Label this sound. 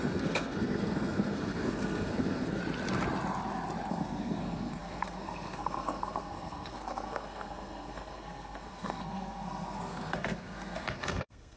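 pouring water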